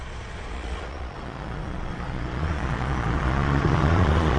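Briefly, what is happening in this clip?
Low rumbling noise with a hiss above it, fading in and swelling steadily louder.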